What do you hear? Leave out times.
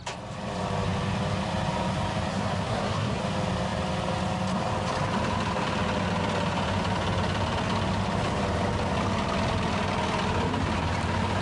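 Massey Ferguson tractor's diesel engine running steadily, heard close up from the driver's seat, with other tractors running alongside.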